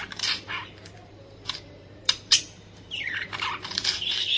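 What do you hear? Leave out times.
Two pet budgerigars chirping and warbling in short bouts of rapid, scratchy chirps, with quiet gaps between bouts.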